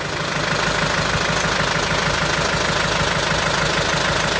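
SAME Leopard 90 Turbo tractor's air-cooled diesel engine idling steadily.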